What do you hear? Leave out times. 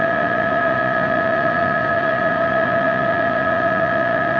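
Cabin noise of an Aérospatiale AS350B Squirrel helicopter in flight, its Turbomeca Arriel turboshaft and rotor running: a steady whine of several fixed high tones over an even rumble.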